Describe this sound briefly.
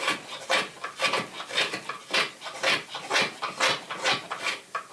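A twca cam (hook-bladed crooked knife) slicing thin shavings from green cherry wood as it hollows a bowl.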